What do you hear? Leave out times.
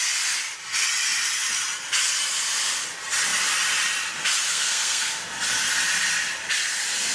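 Ivatt Class 2MT 2-6-2 tank steam locomotive pulling away under power.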